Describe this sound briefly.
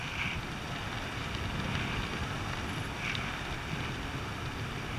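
Steady wind noise buffeting a helmet camera's microphone while flying under an open ram-air parachute canopy, swelling and easing gently, with a few faint ticks now and then.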